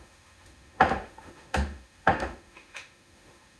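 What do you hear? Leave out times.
Irregular clacks, knocks and scrapes of a Benelli M4 shotgun's barrel and polymer handguards being slid back into the receiver during assembly.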